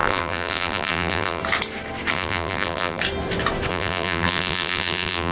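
A pencil marking and then a utility knife cutting into a block of styrofoam: scratchy rubbing strokes, quickest and densest about four seconds in.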